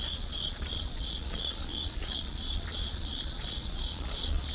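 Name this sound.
insects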